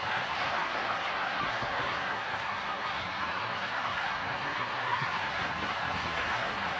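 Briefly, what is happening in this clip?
Outdoor ambience on an open field.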